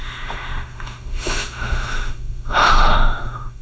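A man breathing out audibly close to the microphone, twice, the second breath louder, like a sigh, about three seconds in, over a faint steady low hum.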